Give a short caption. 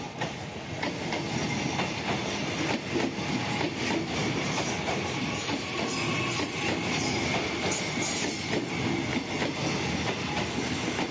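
A KRL Commuterline EA202 electric multiple unit passes close by with its wheels clacking over the rail joints.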